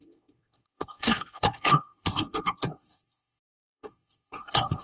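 Metal parts clinking and knocking together as a new lower control arm is worked into place at a car's front wheel. A quick run of sharp clanks comes in the first half, then a pause, then more near the end, some with a short metallic ring.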